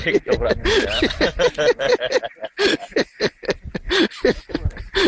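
People talking in quick, clipped syllables, the voices rising and falling in pitch.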